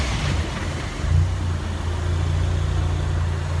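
A car engine running steadily at low revs, a low hum that grows a little stronger about a second in.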